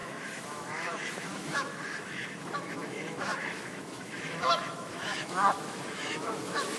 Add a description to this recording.
Soundscape of birds in the stream by the TH Path